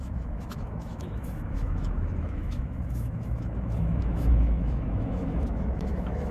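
Soft rustling and faint ticks of cotton macrame cord being handled and pulled through as double half hitch knots are tied, over a low steady rumble.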